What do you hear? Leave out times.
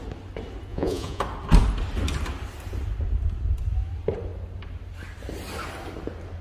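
A panel door being opened by its knob.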